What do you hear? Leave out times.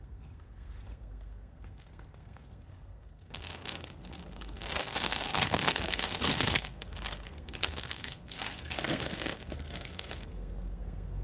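Clear plastic cling film crinkling as spring rolls wrapped in it are handled and unwrapped up close.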